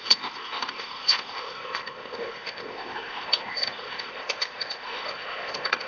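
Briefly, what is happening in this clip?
Steel pushrods of a Nissan UD NE6 diesel engine clinking against each other and the valve gear as they are pulled from the cylinder head and gathered in a hand: scattered light metallic clicks.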